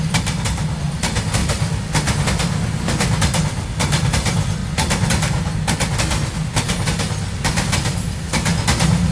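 A loaded rake of BCNHL covered freight wagons rolling past: a steady low rumble, with clusters of wheel clatter every second or so as the wheelsets cross rail joints.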